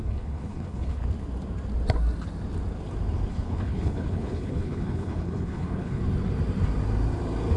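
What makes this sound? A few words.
wind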